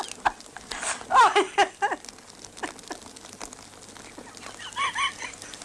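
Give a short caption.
Chicken clucking: a quick run of short, falling clucks.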